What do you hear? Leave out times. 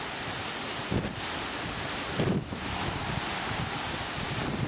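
Strong hurricane wind rushing steadily and buffeting the microphone.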